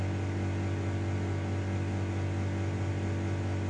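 Steady low electrical hum of a running appliance motor, unchanging, with a faint hiss over it.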